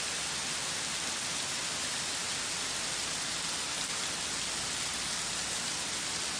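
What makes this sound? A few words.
rain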